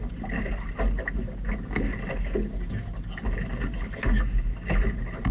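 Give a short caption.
Small outboard motorboat under way on choppy water: a steady low rumble of wind and water against the hull, broken by sharp knocks.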